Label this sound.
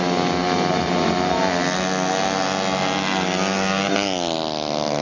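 motorcycle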